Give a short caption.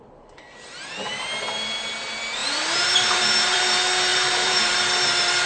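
Cordless drill boring a hole through a boat's center console.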